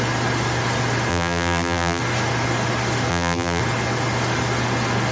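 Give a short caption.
Large commercial dishwashing machine running: a steady low hum with an even wash of noise over it.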